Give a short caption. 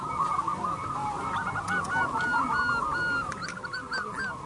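Many caged zebra doves (perkutut) cooing at once: a dense, overlapping chorus of quick, rolling coo notes that never pauses.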